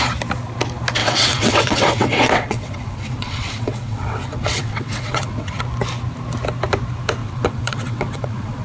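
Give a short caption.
Kitchen knife scraping and ticking against a cardboard box as it slits open the sealed end flap, with small handling clicks of the box.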